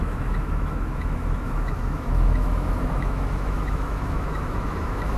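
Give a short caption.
Small car driving along a town street: steady engine and tyre road noise.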